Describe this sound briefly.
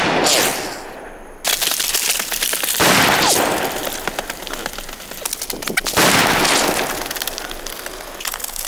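Gunshots.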